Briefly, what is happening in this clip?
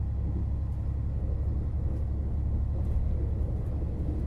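KiHa 48 500-series diesel railcar heard from on board while running: a steady low engine drone with running rumble.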